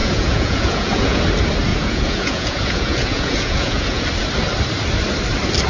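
Surf breaking and washing over a rocky shore with wind buffeting the microphone: a steady rushing noise over a low rumble. A few faint sharp clicks midway and again near the end.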